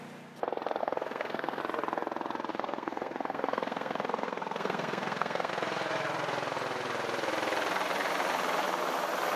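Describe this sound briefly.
Light helicopter flying low overhead.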